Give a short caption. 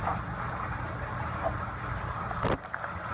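Dishwasher running its wash cycle, heard from inside the tub through a phone's sealed waterproof case: a steady pump hum under the hiss of water spraying, with a few scattered knocks.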